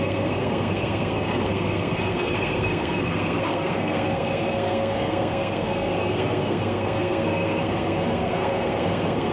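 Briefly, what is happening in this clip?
SCA4-2 two-roll A4 paper sheet cutting and packing machine running at production speed: a loud, steady mechanical din with a faint whine over it.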